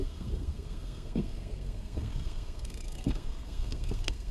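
Water splashing and slapping against the side of a small boat as a large kob is lifted in a landing net, with a few short splashes and knocks over a low wind rumble on the microphone.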